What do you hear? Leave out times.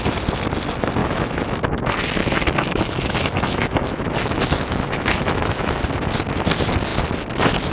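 Strong wind blowing over the camera microphone: a constant rough rush of wind noise broken by frequent short gust buffets.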